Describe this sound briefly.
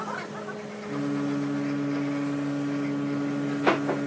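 Compressed-air spray gun hissing as finish is sprayed onto pine furniture, over a steady motor hum, with a few sharp knocks.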